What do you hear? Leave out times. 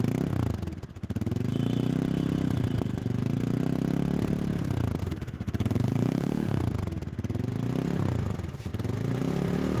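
TVS Apache RTR 180's single-cylinder four-stroke engine breathing through an aftermarket Akrapovic carbon-fibre slip-on silencer, stationary.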